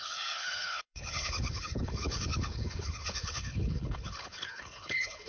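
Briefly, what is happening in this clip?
Goat kids bleating, many high wavering calls overlapping at once.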